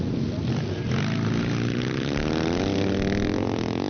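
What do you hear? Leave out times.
Several classic motocross bikes racing, their engine notes rising and falling over and over as they rev and back off.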